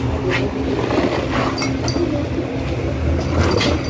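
A western saddle being swung up onto a horse's back, landing with one sharp thump near the end. Faint handling clicks of leather and tack come before it, over a low steady background hum.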